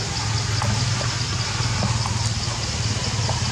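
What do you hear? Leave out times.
Outdoor ambience.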